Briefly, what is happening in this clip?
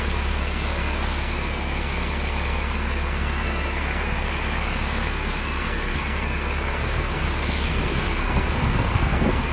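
Steady roadside traffic noise with double-decker buses running.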